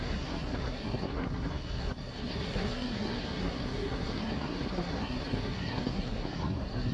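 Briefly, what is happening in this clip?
Wind buffeting the microphone over the steady engine and road noise of a vehicle moving at speed.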